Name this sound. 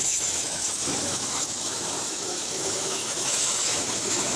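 pressure washer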